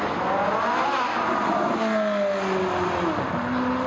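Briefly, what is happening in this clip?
Performance car engines revving hard and accelerating away, the pitch climbing and dropping back several times as they rev and shift.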